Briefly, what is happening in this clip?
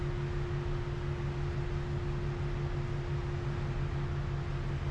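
Interior of a bus cruising on a wet highway: steady engine drone and road noise.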